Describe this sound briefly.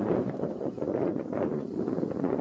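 Wind buffeting the microphone in a steady, fairly loud rush with irregular knocks and flutters, and indistinct voices underneath.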